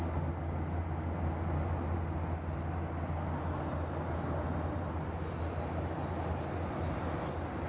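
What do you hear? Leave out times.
Airliner cabin noise in cruising flight: a steady, loud drone with a strong low hum.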